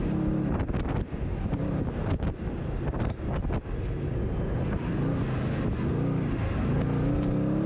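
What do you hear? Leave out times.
Off-road competition 4x4's engine revving hard under acceleration, its pitch climbing and dropping again and again through the gear changes.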